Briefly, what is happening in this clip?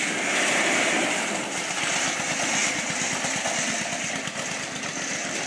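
Allis-Chalmers tractor engine, bump-started by being towed in gear, running with a rapid firing beat that grows louder as the tractor comes closer.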